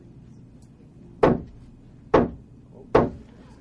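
Four sharp knocks, a little under a second apart and coming slightly quicker each time, each ringing briefly in the room.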